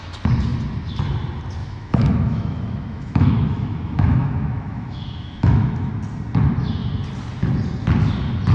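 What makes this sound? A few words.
basketball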